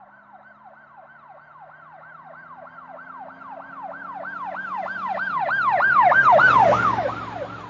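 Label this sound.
siren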